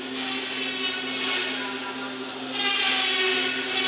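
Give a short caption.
Fully automatic chain link fence machine running.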